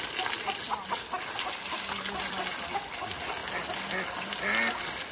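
Water from a garden hose spraying in a steady hiss, splashing onto an alpaca and wet ground, with chickens clucking now and then.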